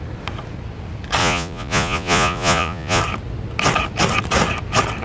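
A ferrocerium fire steel scraped hard with a knife blade, about nine quick rasping strikes in two runs with a short pause between, throwing sparks onto feather-stick curls to light them.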